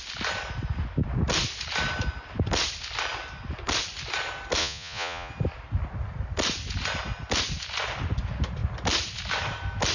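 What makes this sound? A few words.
rifle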